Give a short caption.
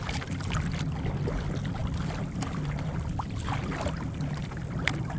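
Water lapping and slapping against the hull of a small wooden sailing dinghy under way in very light wind, with scattered small knocks and clicks throughout.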